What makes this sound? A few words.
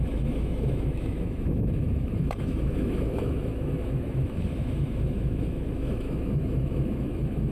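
boat motor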